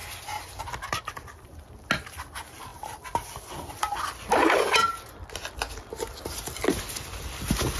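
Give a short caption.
Rubber-gloved hands squishing and kneading a wet paste of Ajax powder cleanser in a glass bowl: soft wet squelching and crackling.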